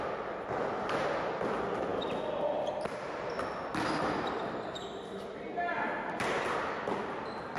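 Paddleball rally: a rubber ball struck by solid paddles and bouncing off the wall and floor, a string of sharp, irregularly spaced smacks that echo in a large hall.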